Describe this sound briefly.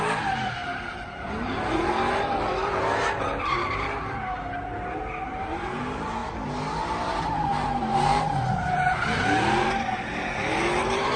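Pickup truck doing a burnout in circles: its rear tires squeal in a continuous, wavering screech while the engine revs up again and again.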